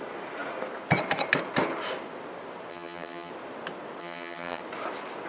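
A quick run of small sharp clicks and taps about half a second in, then a few scattered ticks: the soldering iron tip and desoldering tools working against the solder pads of a drone's power distribution board.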